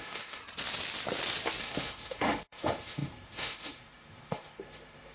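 Packaging of a Panini Dominion hockey card box rustling as the box is opened by hand, with one sharp click about two and a half seconds in and a few lighter clicks after it, then only faint handling.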